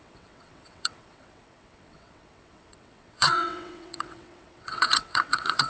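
BSA R12 air rifle firing once about three seconds in, a sharp crack with a short ringing tail, followed about a second and a half later by a quick run of sharp clicks.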